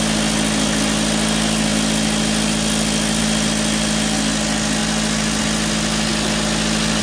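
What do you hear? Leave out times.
Diesel engine with an inline mechanical injection pump running steadily at a constant speed, with a strong, even hum.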